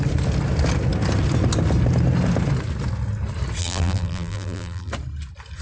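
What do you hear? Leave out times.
Inside a Toyota Tundra's cab driving slowly on a muddy dirt trail: low engine and tyre rumble with scattered clicks and knocks.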